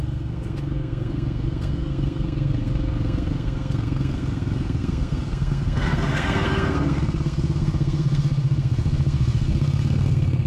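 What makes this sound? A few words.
engine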